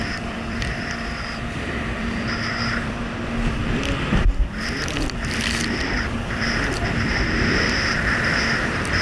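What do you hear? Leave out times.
Jet ski running at speed, its engine humming steadily under the rush of wind and spray on the hull.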